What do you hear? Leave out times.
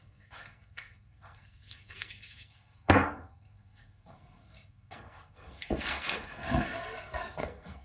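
Metal clinks and knocks of workshop parts handling as the motorcycle's front axle is taken out and the front wheel removed from the forks.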